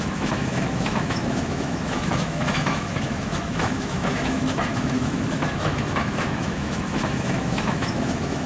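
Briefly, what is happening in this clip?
A passing train, with a steady low running noise and repeated clicks of the wheels over rail joints.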